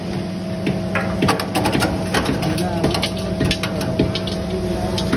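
Belt-driven gond (edible gum) cutting machine running with a steady hum, with irregular sharp clicks and rattles from about one and a half seconds in.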